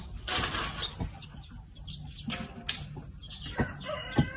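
Dry brushwood and branches rustling, with scattered snaps and a few sharper cracks as the sticks are handled. A hen starts clucking near the end.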